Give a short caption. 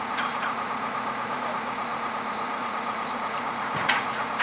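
Heavy truck's diesel engine idling steadily.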